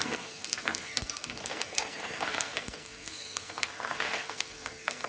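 Fenugreek and cumin seeds sizzling in hot oil in a pan: a steady hiss with scattered small crackles as the tempering fries.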